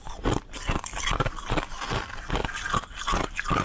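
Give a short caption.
Hard frozen ice being bitten and chewed close to the microphone: dense, rapid crunching and cracking throughout.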